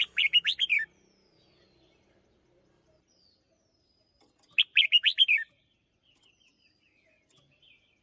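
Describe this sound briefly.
Red-whiskered bulbul singing.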